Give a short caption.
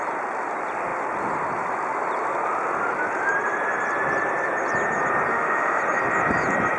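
Boeing 737's CFM56 turbofan engines running at low thrust with a steady rushing noise.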